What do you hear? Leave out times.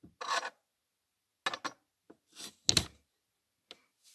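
Small Lego models being set down and slid across a wooden tabletop: short scrapes of plastic on wood and light plastic clicks and knocks.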